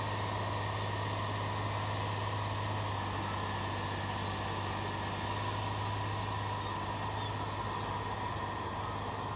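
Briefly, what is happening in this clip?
Diesel engine of a crawler-mounted railway track-laying machine running steadily.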